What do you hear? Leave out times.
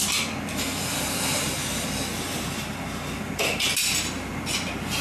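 Utility knife scoring a sheet of Foamex PVC foam board along a steel ruler: a few scattered scrapes and clicks.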